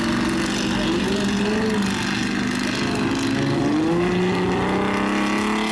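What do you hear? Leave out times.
Off-road 4x4 race jeeps' engines running and revving, the pitch rising and falling several times, over the noise of a crowd.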